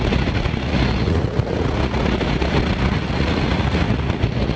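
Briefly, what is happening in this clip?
Steady wind rushing over the microphone of a rider on a Kawasaki Z900 motorcycle at speed, with the bike's running noise underneath.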